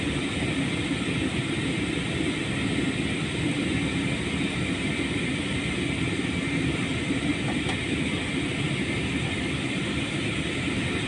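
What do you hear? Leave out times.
Steady cabin noise inside a jet airliner in flight: the even drone of the engines and the rush of air past the fuselage, heard from a window seat.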